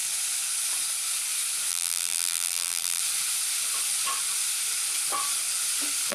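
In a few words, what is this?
cooking pot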